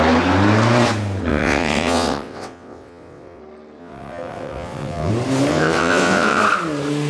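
Small sports cars accelerating hard away over slippery paving. An engine revs up loudly over the first two seconds, then about five seconds in a second car revs up with a tyre squeal, and its note falls away as it drives off.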